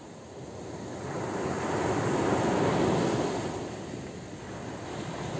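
Ocean surf: one wave swells up, peaks about halfway through and washes back, then another begins to build near the end.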